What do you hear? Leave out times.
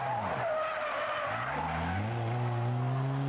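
Rally car slowing with its engine note falling and tyres squealing.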